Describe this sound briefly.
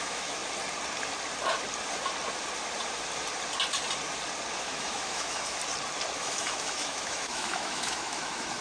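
Shallow stream flowing steadily over stones.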